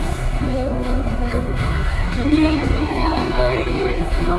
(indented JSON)
{
  "title": "228 Park - Performances of old songs",
  "date": "2012-10-27 17:00:00",
  "latitude": "25.04",
  "longitude": "121.51",
  "altitude": "11",
  "timezone": "Asia/Taipei"
}